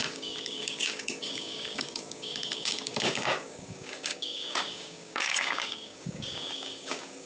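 Knocks, clicks and rustles of objects being handled, loudest around three and a half and five and a half seconds in. Under them, an alarm gives a short high beep about once a second: the fire alarm still going off.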